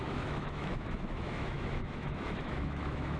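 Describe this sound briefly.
Motorcycle engine running at a steady cruise, its low hum under a constant rush of wind and road noise while riding on a wet highway.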